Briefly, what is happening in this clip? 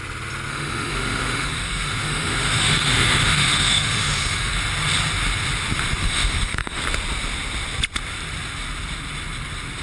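Chopper motorcycle under way, its engine mixed with heavy wind rush on the microphone.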